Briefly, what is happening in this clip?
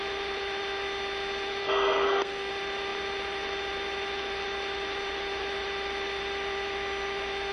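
Steady electrical hum with a tone near 400 Hz under an even hiss, the background of a C-5 Galaxy cockpit voice recording.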